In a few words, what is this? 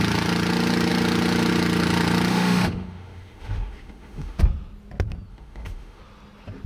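cordless drill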